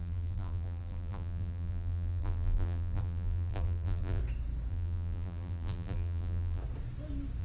vianden, grand rue, motorbikes
A group of motorbikes driving up the small, narrow cobblestone pavement road that is crowded by tourists at this saturday afternoon. The microphones nearly clipping on the deep motor resonance.
Vianden, Hauptstraße, Motorräder
Eine Gruppe von Motorrädern fährt die schmale enge Kopfsteinpflasterstraße hinauf, die an diesem Samstag Nachmittag voller Touristen ist. Die Mikrophone übersteuern fast durch die tiefe Motorenresonanz.
Vianden, grand rue, motocyclettes
Un groupe de motards remonte la petite rue pavée et étroite remplie de touristes un samedi après-midi. Les microphones sont presque assourdis par le bruit profond des moteurs.
Project - Klangraum Our - topographic field recordings, sound objects and social ambiences
Vianden, Luxembourg